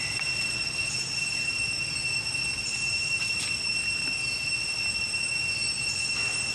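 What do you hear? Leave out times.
Chorus of insects droning steadily at a high pitch.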